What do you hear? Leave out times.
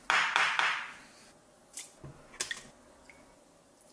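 Kitchen utensils and dishes clinking and knocking in an irregular string of sharp knocks.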